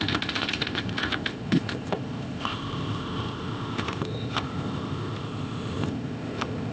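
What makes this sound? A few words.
calculator keys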